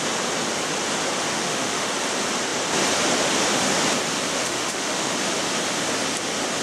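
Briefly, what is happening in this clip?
Whitewater mountain river rushing over rocks in rapids: a steady, loud rush of water that changes tone abruptly a few times.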